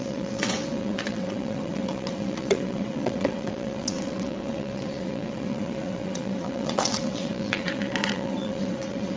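A metal fork scooping thick hummus out of a plastic tub, with a few sharp clicks and taps of fork on tub and bowl, over a steady kitchen-appliance hum.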